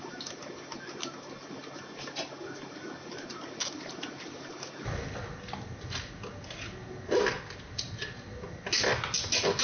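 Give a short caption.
Nylon cable tie being worked through a motorcycle oil cooler guard and bracket: light plastic clicks and rubbing.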